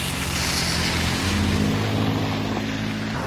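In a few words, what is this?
wind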